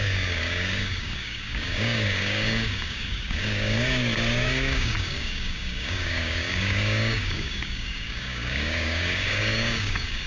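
BMW S 1000 RR inline-four engine at low speed, its note swelling and easing about five times as the throttle is opened and closed.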